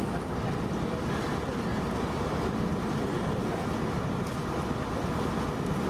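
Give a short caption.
A boat under way: steady engine noise mixed with the wash of water, and wind on the microphone.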